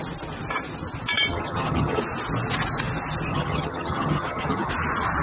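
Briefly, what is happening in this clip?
Steady, high-pitched insect chorus.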